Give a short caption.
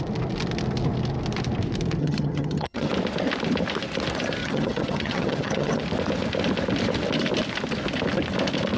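Steady low drone of a car engine and road noise inside a moving car, broken by three abrupt cuts.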